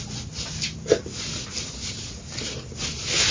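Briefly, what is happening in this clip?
A person eating with his fingers: chewing and lip-smacking, heard as short wet clicks scattered irregularly.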